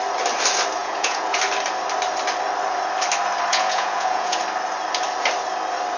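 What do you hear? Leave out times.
Hoover front-loading washing machine running with a steady hum, with irregular sharp clicks and ticks on top.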